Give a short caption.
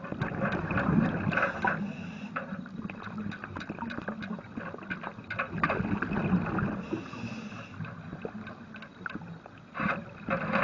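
Underwater bubbling and gurgling around a diver doing wet arc welding.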